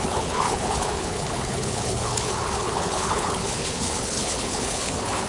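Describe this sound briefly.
Steady hiss of falling water, like a waterfall or heavy rain.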